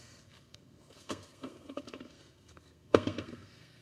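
Knocks and thumps as a removed car wheel, a steel wheel with its tyre, is set down on the shop floor, along with footsteps. The loudest thump comes about three seconds in.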